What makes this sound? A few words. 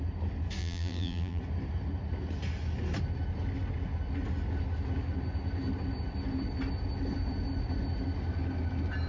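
locomotive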